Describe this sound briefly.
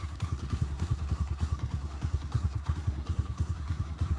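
Custom motorcycle engine running through an aftermarket carbon-look muffler: it idles steadily.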